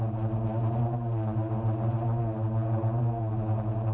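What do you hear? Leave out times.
DJI Phantom quadcopter's propellers and motors buzzing loudly and steadily at close range, the pitch wavering gently as the motors adjust speed in flight.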